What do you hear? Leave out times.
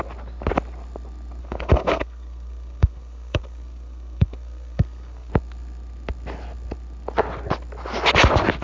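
Handling noise from a phone held close to its microphone: scattered clicks, knocks and rubbing.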